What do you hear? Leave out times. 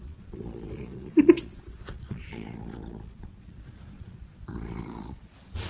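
Maine Coon cat purring steadily, a low pulsing purr close to the microphone.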